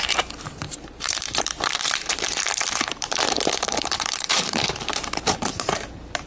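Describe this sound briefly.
Hands handling toy packaging with paper and plastic crinkling.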